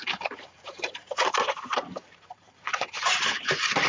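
Kraft cardboard box flaps being handled and folded: scattered light taps and papery scraping rustles. The rustling gets busier from about three seconds in.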